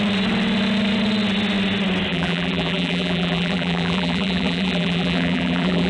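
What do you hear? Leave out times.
SK450 quadcopter's four NTM 28-26 brushless motors and propellers buzzing loudly with a steady pitch.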